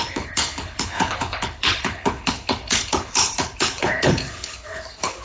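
Hammer tapping rapidly along the edge of a carpet at a doorway, about four quick strikes a second, stopping about three and a half seconds in. A short rustle follows near the end.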